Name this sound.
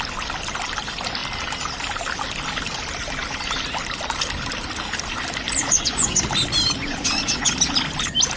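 stirring liquid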